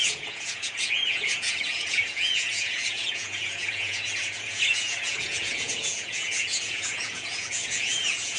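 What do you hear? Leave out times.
A colony of budgerigars chirping and chattering, many short calls overlapping in a dense, unbroken chatter with occasional squawks.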